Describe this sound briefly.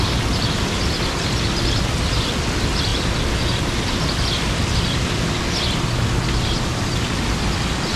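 Birds chirping over and over in short calls, over a steady low background rumble.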